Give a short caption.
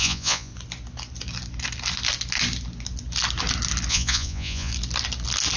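Plastic shrink-wrap on a sealed deck of trading cards crinkling and tearing as fingers peel it away, in irregular crackly bursts with short pauses between them.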